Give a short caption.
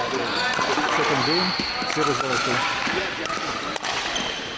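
Reverberant indoor sports-hall din: many voices talking indistinctly, with scattered sharp pops of pickleball paddles striking plastic balls on the surrounding courts.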